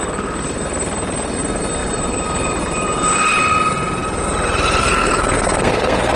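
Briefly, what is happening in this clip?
An Aérospatiale Gazelle's single turbine engine and fenestron tail rotor whine steadily under the rush of its rotors as the helicopter flies low past.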